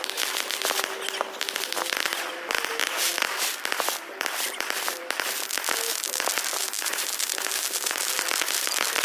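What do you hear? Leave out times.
Fireworks going off without a break: dense, rapid cracks and crackling pops one after another.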